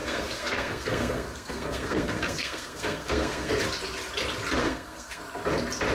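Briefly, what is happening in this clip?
Washing up by hand in a stainless-steel kitchen sink: water running and splashing, with frequent knocks and clinks of dishes and pans.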